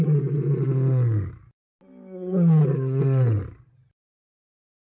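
Lion roaring twice, each roar under two seconds long and sliding down in pitch, the second starting about two seconds in; each one cuts in and out abruptly.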